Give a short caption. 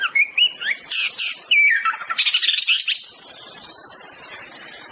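White-rumped shama (murai batu) singing bouts of quick rising and falling notes.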